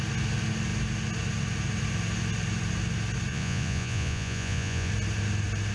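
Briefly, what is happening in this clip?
SeaRey amphibian's engine running steadily in flight, an unbroken drone with a strong low hum.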